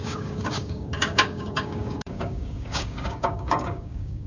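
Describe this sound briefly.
Hand tools working rusted bolts on an old engine: a socket ratchet clicking and sockets and wrenches clinking on metal.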